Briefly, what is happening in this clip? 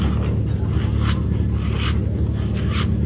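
A grooming brush drawn through a German Shepherd's long coat to pull out dead hair, making repeated short scratchy strokes at an irregular pace. A steady low rumble sits underneath.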